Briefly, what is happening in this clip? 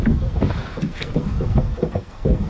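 Oars of a small plastic rowing boat working through the water: irregular splashes and low knocks from the oars and hull, with wind rumbling on the microphone.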